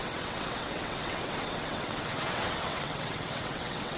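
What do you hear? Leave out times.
Steady shoreline ambience: a high, even insect chirring over a soft hiss of wind and shallow seawater.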